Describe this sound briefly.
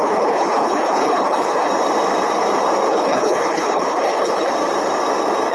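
Idling truck engines and stopped traffic: a steady, even noise with no breaks.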